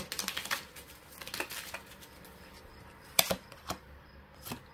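Oracle cards being shuffled and handled: a quick run of soft card clicks, then a few single clicks.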